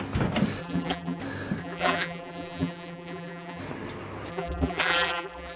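Thumbscrews being unscrewed and taken out of a full-tower PC case's side panel: a scatter of light metallic clicks and clinks over a faint steady hum, with a brief louder rustle about five seconds in.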